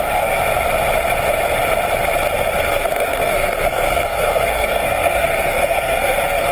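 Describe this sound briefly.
Yacht's engine and 16-inch folding propeller heard underwater.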